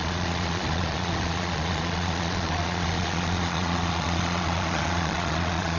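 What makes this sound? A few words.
fire truck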